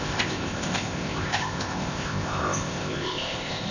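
Supermarket ambience: indistinct chatter of shoppers over a steady low hum, with scattered light clicks.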